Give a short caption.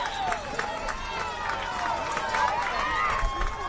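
Crowd of spectators and players shouting and calling out during a youth football play, many voices overlapping.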